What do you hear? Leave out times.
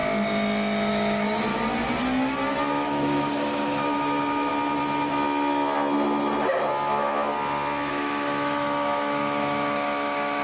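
GH-Tec Challenge 2000 CNC wood copying lathe working a wooden blank.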